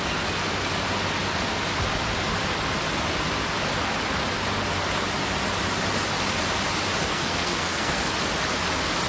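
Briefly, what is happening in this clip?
Steady rush of a mountain stream's water running over rocks.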